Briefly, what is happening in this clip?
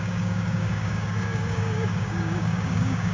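An engine running at a steady speed, heard as an even low hum.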